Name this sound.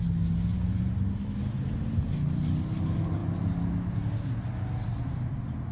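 engine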